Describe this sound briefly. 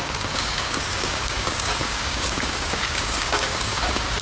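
Steady rain falling.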